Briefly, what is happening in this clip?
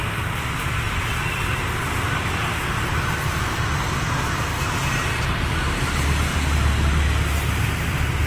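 Steady roadside traffic noise.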